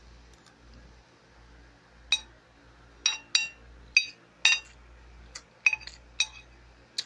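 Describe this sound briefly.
A run of sharp, ringing clinks of small hard objects, like glass or dishes being tapped, coming in two spells with a pause between them.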